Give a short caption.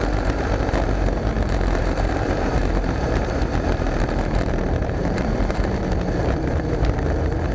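Electric ducted fan of a foam RC F-16D model jet whining at low throttle while it taxis, the pitch dipping and rising a few times with the throttle, picked up by the onboard camera over a steady low rumble.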